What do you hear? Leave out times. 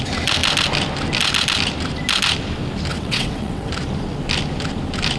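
Camera shutters clicking over a low, steady room hum.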